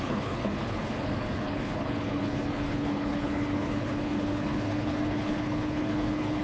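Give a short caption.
Cab-interior sound of an M936A2 military wrecker's Cummins 6CTA8.3 turbo-diesel pulling the truck down a road.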